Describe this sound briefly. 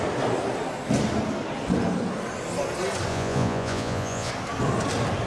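Radio-controlled stadium trucks racing round an indoor carpet track: a steady din of motors and tyres with faint rising whines and scattered knocks, echoing in a metal-walled hall. A murmur of voices runs underneath.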